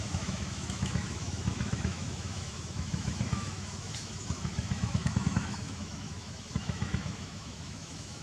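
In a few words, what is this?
monkey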